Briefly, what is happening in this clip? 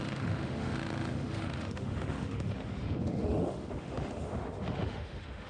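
Engine of a tube-framed off-road competition truck revving up and down several times as it drives through loose sand.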